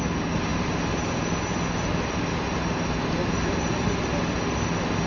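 A vehicle engine idling with a steady low rumble, over a constant wash of city street noise.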